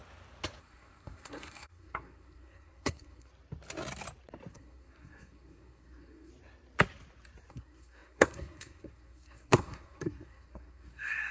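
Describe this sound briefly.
Small axe splitting firewood rounds.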